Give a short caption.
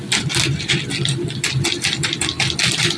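Small white foam balls pattering onto a plastic cake plate as they are poured from a plastic package.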